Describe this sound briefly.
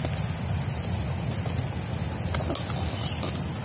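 Swamp-side ambience: a steady high-pitched insect drone over a low rumble.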